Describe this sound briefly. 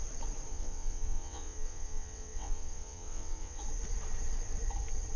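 Steady high insect chirring, with a low hum beneath.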